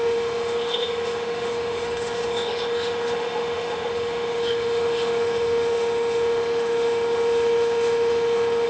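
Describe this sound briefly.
A steady mid-pitched hum with faint rubbing and scattered light clicks as hands work hair into braids.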